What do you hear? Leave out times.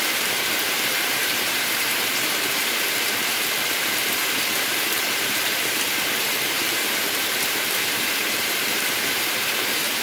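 Heavy rain pouring steadily onto an asphalt road and surrounding leaves.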